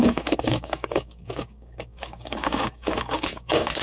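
Quick, irregular clicks, rustles and crinkles of things being handled on a kitchen counter right next to the microphone, in two busy clusters.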